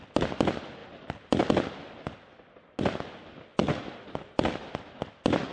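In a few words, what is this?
fireworks cake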